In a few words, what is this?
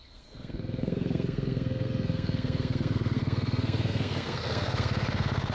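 dirt bike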